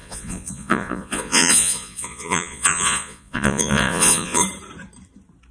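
Utensils clinking and tapping against dishes on a table in a run of short clatters, loudest about a second in and again about four seconds in.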